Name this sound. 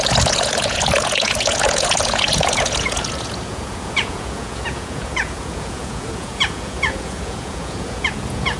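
bird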